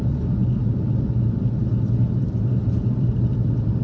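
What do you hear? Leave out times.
Steady low rumble of airliner cabin noise, jet engines and rushing airflow heard from a window seat, during the approach to landing.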